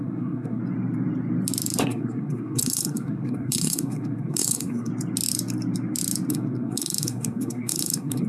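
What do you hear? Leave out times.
Westclox Big Ben Chime Alarm mainspring being wound with a key.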